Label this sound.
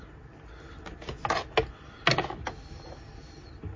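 board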